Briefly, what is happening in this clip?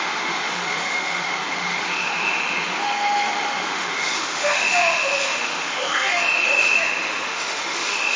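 Steady low hum and rushing noise of a ferry's machinery heard inside the ship.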